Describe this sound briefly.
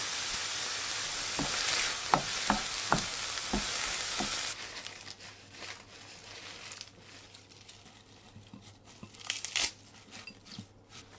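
Maitake and shimeji mushrooms with onion sizzling in a hot frying pan, stirred with a wooden spatula that clicks and scrapes against the pan.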